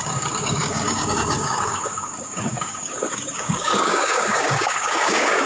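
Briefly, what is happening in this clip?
Small boat's outboard motor running as it passes along the river, with water noise.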